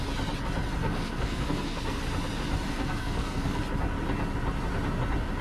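Water jet from a fire hose hissing steadily as it sprays onto the road and a person's legs, over the steady drone of the fire engine's pump running.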